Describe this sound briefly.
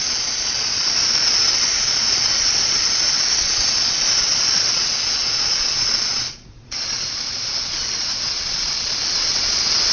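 A small robot's four gearhead motors whirring with a steady high whine as it drives.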